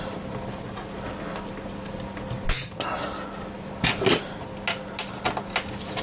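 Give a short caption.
Handling clatter of a computer motherboard and its small mounting screws and standoffs.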